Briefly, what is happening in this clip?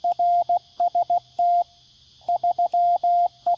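QCX-mini CW transceiver's Morse sidetone: a single-pitch beep keyed on and off in dots and dashes at about 16 words per minute, with short gaps between words. It is the operator transmitting a reply to VK2MET with a signal report, 'gm Allan ur rst 339 33n'.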